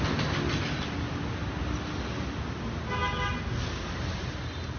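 Street traffic rumbling, with a short vehicle horn toot about three seconds in.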